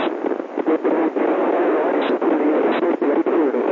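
Narrowband FM receiver audio from the Tanusha-2 (RS7S) satellite's 145.800 MHz voice repeater. The squelch opens just after the start on a loud, hissy, noisy signal, with a weak, garbled voice buried in it.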